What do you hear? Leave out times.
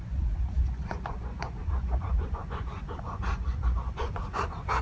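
Rottweiler panting while chewing an old washing-machine part, a corrugated rubber hose with a plastic fitting.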